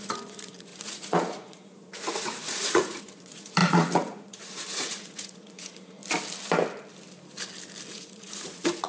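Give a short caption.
Handling a stand mixer's parts: a string of sharp clinks and knocks from the stainless steel bowl and attachments, and bursts of crinkling plastic wrap, over a steady low hum. The mixer's motor is not running.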